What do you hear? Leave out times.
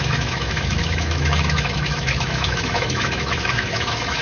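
Water pouring in a steady stream from a hydroponic grow bed's T siphon outlet into a plastic sump tank, splashing onto the water surface. The siphon has kicked in and is draining the flooded gravel bed, the drain phase of the flood-and-drain cycle.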